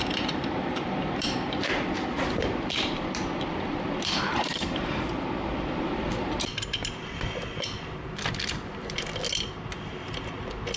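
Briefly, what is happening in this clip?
Socket ratchet clicking in runs as the bolts of a steel transmission mount are turned, with metal clinks of bolts, washers and spacers being handled on a steel workbench.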